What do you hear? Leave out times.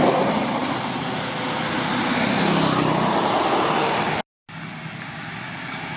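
Road traffic passing by, one vehicle after another.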